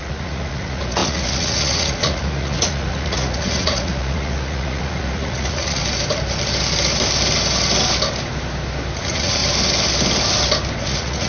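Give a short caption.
Industrial lockstitch sewing machine stitching in several short runs, with a steady low hum between them.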